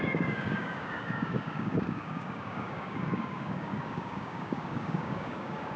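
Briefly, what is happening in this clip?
Jet engines of a large military transport aircraft flying low.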